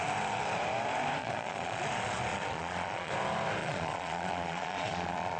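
Several demolition derby trucks' engines revving hard together, their pitch rising and falling as they drive and ram.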